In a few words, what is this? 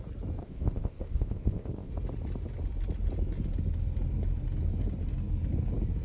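car interior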